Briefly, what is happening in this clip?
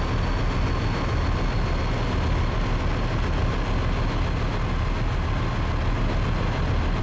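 A ship's engine runs steadily under way, a low pulsing rumble under a broad rush of wind and water noise.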